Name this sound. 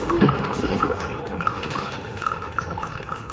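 coffee maker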